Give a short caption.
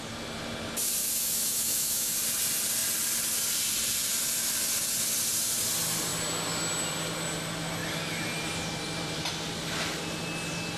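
Factory machinery running.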